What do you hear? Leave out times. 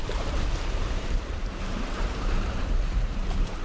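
Wind buffeting the microphone over rough surf and breaking waves, with a small boat's outboard engine running underneath.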